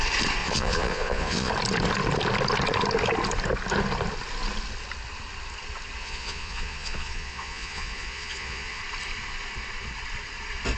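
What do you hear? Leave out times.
Water sloshing and gurgling around the microphone, with two louder stretches of splashing and bubbling.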